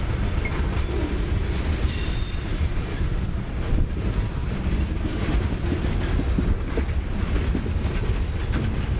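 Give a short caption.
Freight cars of a slow manifest train rolling past: a steady low rumble with wheels clacking over the rail joints and a few brief high-pitched wheel squeals.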